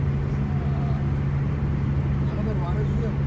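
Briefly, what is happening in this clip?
Steady engine drone and road noise heard from inside a moving vehicle's cabin, holding an even pitch and level, with faint voices underneath.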